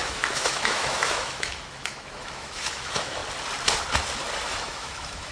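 A person in a full-body costume thrashing and wading through a swimming pool: a constant rush of churned water broken by many sharp slaps and splashes, the loudest about three and a half seconds in.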